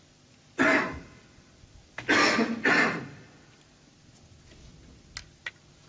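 A person coughing: one cough about half a second in, then two more in quick succession a second and a half later. A few faint clicks and a short soft sound follow near the end.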